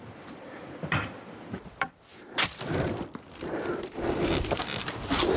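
Footsteps and scuffs on rocky ground: a few faint scattered clicks, then scraping and rustling that grows louder over the last two seconds.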